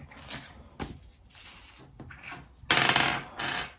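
A die rolled across a wooden tabletop, clattering and tumbling for just under a second near the end, after a couple of faint clicks.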